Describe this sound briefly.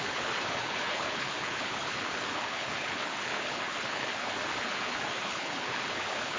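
Heavy downpour of a summer thunderstorm: a steady, dense hiss of rain.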